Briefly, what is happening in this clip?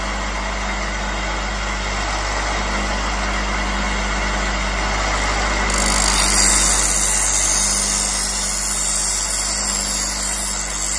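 Homemade bench grinding machine's motor running with a steady hum.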